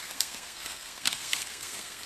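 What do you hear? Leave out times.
Fallow deer carcass dragged through dry fallen leaves, with footsteps.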